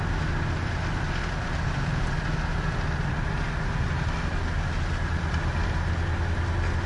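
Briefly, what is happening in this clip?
Turbocharged Toyota 1JZ straight-six, heard from inside the Cressida's cabin.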